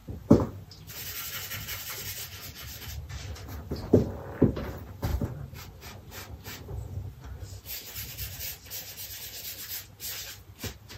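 Charcoal scratching and rubbing on paper as a portrait is drawn, a faint steady scratchy hiss, with a few soft knocks in the first half.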